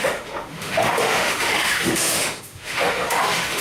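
Hands swishing and splashing through soapy wash water in a tub, in uneven strokes.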